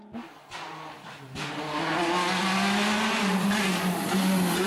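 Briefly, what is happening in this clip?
Rally car engines at full throttle on a tarmac stage.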